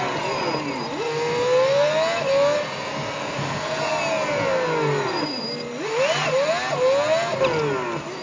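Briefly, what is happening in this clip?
Volvo FMX truck heard from inside the cab. Its engine note falls and wavers as it slows.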